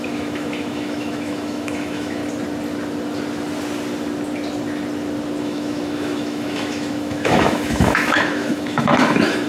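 Steady low hum over room noise, then a short cluster of small clicks and knocks about seven and a half to nine and a half seconds in.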